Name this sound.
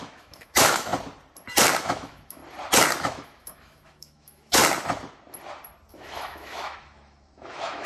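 pistol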